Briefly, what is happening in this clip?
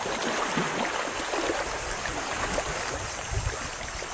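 Steady wash of sea water, with wind, and a few faint ticks.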